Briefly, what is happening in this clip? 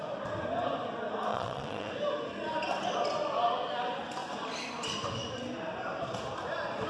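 The sound of a busy sports hall during badminton doubles: voices and chatter with repeated sharp knocks and thuds, which fit racket strikes on the shuttlecock and footfalls on the wooden court, echoing in the large hall.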